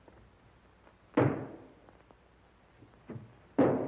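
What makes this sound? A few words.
thud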